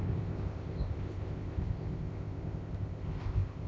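Kawasaki-built R62A subway train running, heard from inside the car as a steady low rumble, with a few faint wheel clicks near the end.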